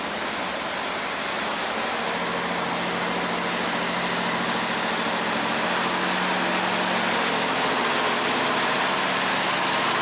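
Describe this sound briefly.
A loaded cargo boat's engine running steadily over the rush and churn of water from its wake, getting louder as the boat passes close by.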